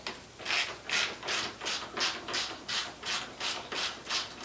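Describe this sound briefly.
Hand ratchet wrench worked back and forth on a bolt: a few uneven rasps.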